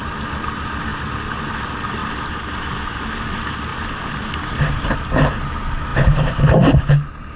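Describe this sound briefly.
Jet ski engine running steadily while it tows an inflatable tube across the water.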